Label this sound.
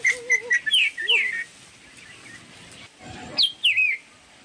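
bird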